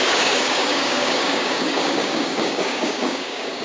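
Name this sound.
freight train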